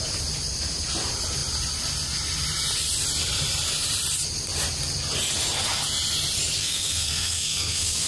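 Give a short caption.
Steady high hiss over a low hum.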